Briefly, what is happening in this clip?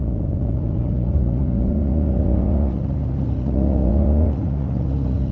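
BMW R nineT Scrambler's 1170 cc boxer twin running through an Akrapovic exhaust while riding. The engine note climbs under throttle and drops back several times.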